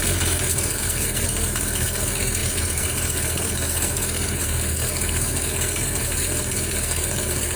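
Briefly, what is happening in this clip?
Carbureted V8 engine of a Grumman step van idling steadily.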